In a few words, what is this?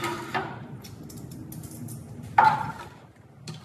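cordless drill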